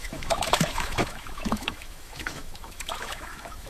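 Irregular knocks, scrapes and splashing at the side of a boat as a hooked catfish is brought to the boat by hand.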